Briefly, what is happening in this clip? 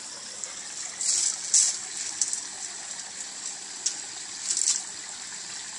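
Steady rush of running water in a garden fish pond, with a few brief splashes at the surface.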